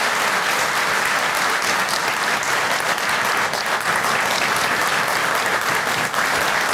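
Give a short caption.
An audience applauding: a steady, continuous round of clapping that holds at an even level throughout.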